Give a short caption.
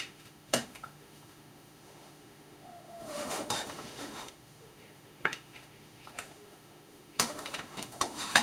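Metal ladle knocking and scraping against a soup pot as cassava soup is ladled out, in scattered clinks and short noisy spells.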